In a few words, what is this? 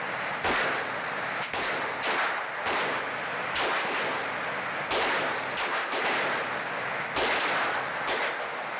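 pistol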